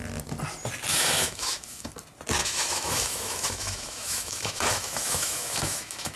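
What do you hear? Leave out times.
A cardboard shipping box being handled and opened by hand: scraping and rustling with tearing of tape and cardboard, and a few sharp knocks.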